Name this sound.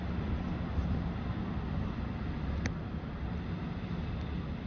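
car interior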